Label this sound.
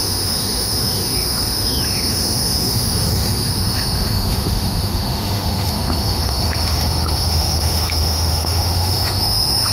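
insects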